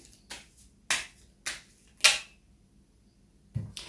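Four sharp clicks, evenly spaced about half a second apart, in the first two and a half seconds, followed by a soft low thump near the end.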